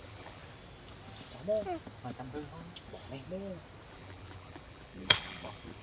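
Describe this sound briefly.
Insects keep up a steady, high-pitched drone.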